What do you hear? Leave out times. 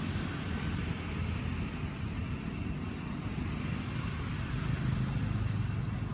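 Steady low rumble of motor traffic running.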